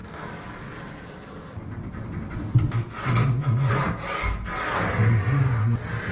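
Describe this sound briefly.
Rubbing and scraping on a plywood panel as an aluminium spirit level and a folding ruler are slid and set down on it and a pencil draws marking lines along them, with small knocks of the tools.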